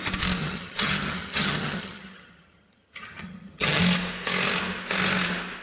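Cordless DeWalt impact wrench running lug nuts down on a dually's outer rear wheel in a series of short hammering bursts, about six in all, with a pause in the middle. The nuts are being snugged to seat the wheel before final torquing.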